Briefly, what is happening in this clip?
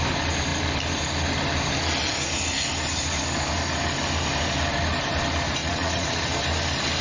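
Wood lathe running with a steady motor hum while a turning tool cuts the spinning wooden blank, giving a continuous rasping, scraping noise.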